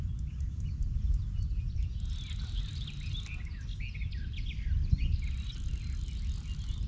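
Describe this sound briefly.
Songbirds chirping and warbling from the riverbank over a steady low rumble.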